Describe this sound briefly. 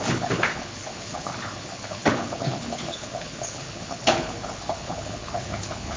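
Rice sizzling as it fries in rendered pork fat in a large aluminium pot, with scattered knocks and clinks of kitchenware, among them a wooden spoon stirring against the pot.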